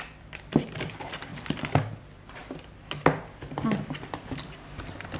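Rummaging in a cardboard parcel box: rustling packaging and light knocks of cosmetic products being handled, stopping abruptly near the end.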